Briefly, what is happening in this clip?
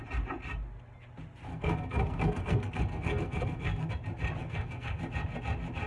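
Stanley hand shaping tool rasping over a hickory axe handle in repeated strokes, rounding in the sides of the bulbous palm swell.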